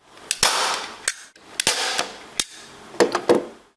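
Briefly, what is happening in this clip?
Hand staple gun firing staples to fix the cloth-backed wool portrait: a quick series of sharp snaps, about ten, some in close pairs, with cloth rustling between them.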